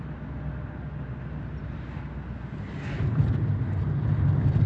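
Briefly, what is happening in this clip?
Car cabin interior while driving: steady engine hum under road and wind noise.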